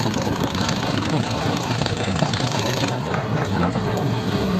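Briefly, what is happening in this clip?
A vehicle's engine running steadily while driving along a road, mixed with road and wind noise.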